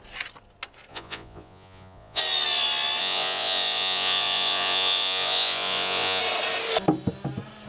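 Makita plunge-cut track saw running along its guide rail and cutting through plywood, a loud steady whine that starts suddenly about two seconds in and cuts off about four and a half seconds later. Before it, a few light clicks and knocks of handling.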